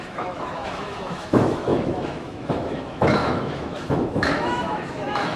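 Candlepin bowling: a small ball rolling down a wooden lane, with three sharp knocks of balls and pins about one and a half, three and a quarter and four seconds in. Voices murmur behind it.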